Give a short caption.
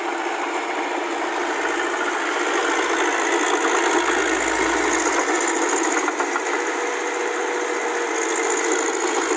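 Diesel engine of a Massey Ferguson half-track tractor running steadily under load as it pulls a rotary tiller through the mud of a flooded rice paddy.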